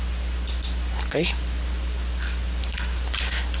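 Several computer mouse clicks, spaced out and coming more often in the second half, over a steady low electrical hum.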